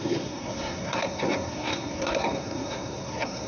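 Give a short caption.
Irregular light metallic clicks and taps of a hand tool working a pneumatic tubing connection on a valve positioner, over a steady hiss.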